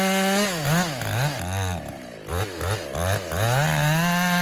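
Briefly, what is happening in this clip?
Two-stroke chainsaw revving up to full throttle and cutting into the trunk of a poplar being felled, held at a steady high pitch through long cuts.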